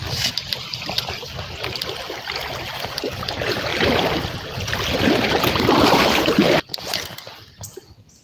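River current rushing and gurgling around a kayak's hull as it drifts through a riffle between rocks, growing louder, then cutting off abruptly about seven seconds in.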